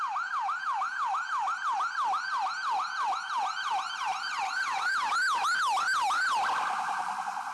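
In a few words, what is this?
ambulance siren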